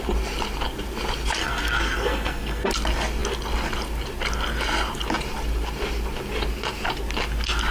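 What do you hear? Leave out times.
Close-miked chewing of food, crunching bites and mouth sounds, with scattered sharp clicks and taps.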